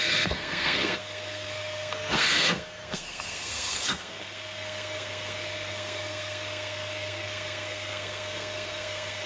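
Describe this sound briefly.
Canister vacuum cleaner running steadily with a constant motor whine and hum.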